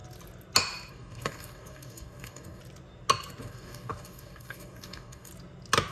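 Spoon stirring chicken pieces through a thick egg-and-flour batter in a glass bowl. It clinks sharply against the glass three times: about half a second in, halfway through and near the end. Softer taps come in between.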